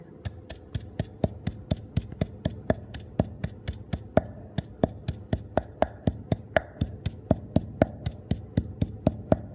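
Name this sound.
mortar and pestle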